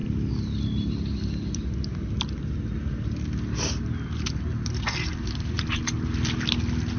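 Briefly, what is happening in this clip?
Wet mud squelching and sloshing as hands dig into a mud crab's burrow and work the crab free, with scattered sharp clicks and crackles. A low steady drone sits underneath.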